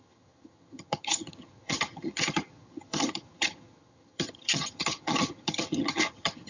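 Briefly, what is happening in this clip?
Plastic DaYan ZhanChi 3x3 speedcube being turned with one hand: quick runs of clicking layer turns broken by short pauses.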